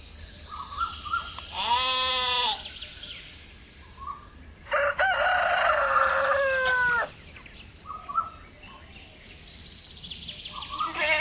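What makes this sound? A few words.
cow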